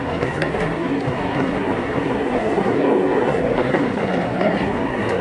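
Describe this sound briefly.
Hokuso Railway 9000-series electric train accelerating away from a station. Its traction motors whine in several tones that rise steadily in pitch, over wheel rumble and clicking rail joints.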